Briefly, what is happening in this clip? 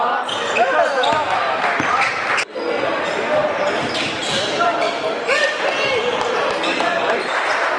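Live game sound in a basketball gym: a basketball bouncing on a hardwood court, under a constant din of crowd and player voices echoing in the large hall.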